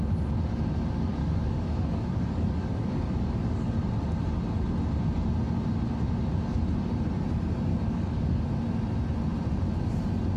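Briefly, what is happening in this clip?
Steady airliner cabin noise after take-off: a deep, even drone of the jet engines and the rushing airflow, with a few faint steady tones above it.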